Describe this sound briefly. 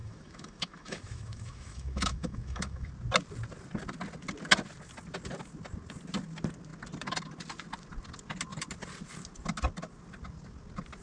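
Scattered small clicks and taps of hand tools and stripped wires being worked in a metal electrical panel as the wires are landed on breaker terminals.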